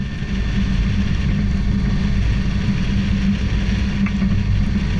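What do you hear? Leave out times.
2001 Toyota Tacoma pickup driving on beach sand, heard from a camera inside the front wheel well: a steady, loud low rumble of tyres, wind and engine.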